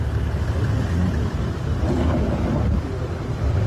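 Outdoor crowd ambience: a loud, uneven low rumble with indistinct voices about two seconds in, and one sharp click near the end.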